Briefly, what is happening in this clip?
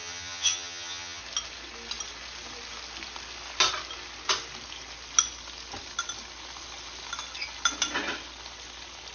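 Sliced beef sizzling in oil and sauce in a wok, with irregular clinks and scrapes of a metal spoon stirring against the pan.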